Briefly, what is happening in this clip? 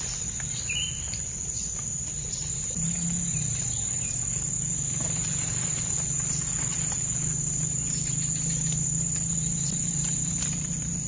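Steady, high-pitched drone of an insect chorus, crickets or cicadas, with a low hum underneath and a few faint clicks and rustles.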